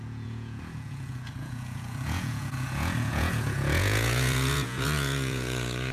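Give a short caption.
An off-road vehicle's engine coming closer and revving hard as it drives through mud.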